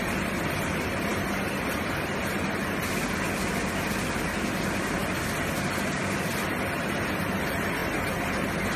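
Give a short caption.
Automatic garbage bag film-wrapping machine running: a steady, even mechanical noise with a low hum underneath.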